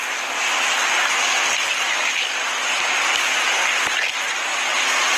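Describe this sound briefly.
Steady outdoor street noise, a continuous hiss like passing traffic, with a constant low hum underneath.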